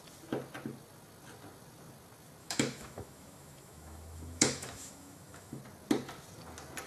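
Scattered sharp clicks and light knocks of small hobby tools and plastic kit parts being handled and set down on a workbench. There are about seven, a second or more apart, with the loudest about four seconds in.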